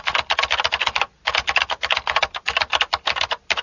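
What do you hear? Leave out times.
Rapid, dense clicking like fast typing on a keyboard, in runs broken by short pauses.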